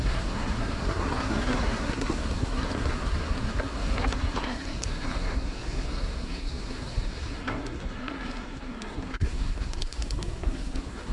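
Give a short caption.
Mountain bike rolling fast down a dirt singletrack, recorded on a bike- or rider-mounted camera: heavy wind noise on the microphone over tyres on dirt and constant clicking and rattling from the bike over bumps.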